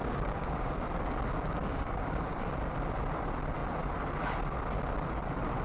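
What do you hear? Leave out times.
Loud, steady road and wind noise of a car driving at highway speed, picked up by a dashboard camera inside the cabin.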